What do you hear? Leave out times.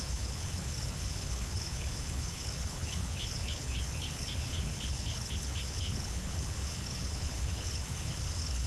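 Insects chirring steadily in a grassy field, over a low, steady rumble with a few faint clicks.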